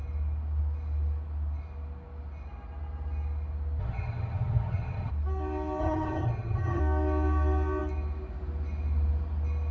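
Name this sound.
train horn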